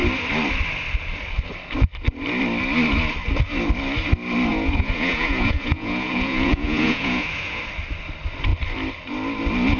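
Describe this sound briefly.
Honda HM enduro motorcycle engine, heard from the rider's helmet, revving up and falling back again and again as the bike is ridden hard on a dirt trail. A few sharp knocks break in along the way.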